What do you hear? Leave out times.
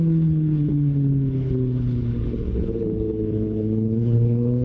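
Motorcycle engine running under way at a steady high note that rises and dips slightly with the throttle.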